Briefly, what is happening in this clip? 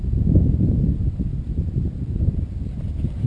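A horse moving close by on sand.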